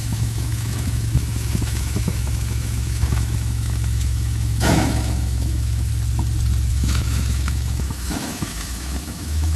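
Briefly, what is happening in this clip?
Marinated strip loin and blade steaks sizzling on a barbecue grill, a steady hiss broken by a few brief knocks.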